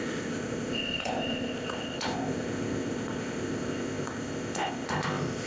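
K&S 4522 wire ball bonder running with a low steady hum, its mechanism giving scattered sharp clicks while the chessman control is moved. About half a second in, a thin high tone sounds for about a second.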